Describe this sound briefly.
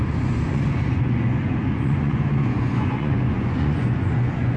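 Steady low rumble of background noise with no clear events, in the manner of distant traffic or a running ventilation fan.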